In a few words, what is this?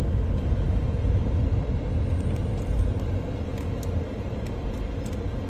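road traffic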